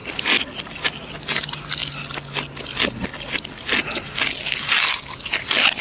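Crispy fried chicken crust crunching as it is bitten and chewed close to the microphone: a string of sharp crunches that come thicker in the second half, over a faint low steady hum early on.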